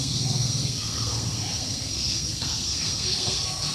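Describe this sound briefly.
Insects chirring steadily in the background.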